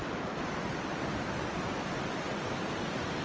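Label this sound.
ocean surf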